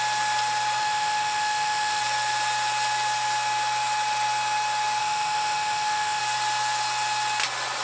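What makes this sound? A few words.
radiator fan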